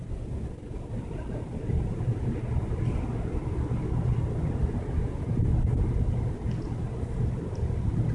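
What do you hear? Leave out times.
Wind buffeting the camera microphone outdoors: a steady low rumble that rises and falls irregularly.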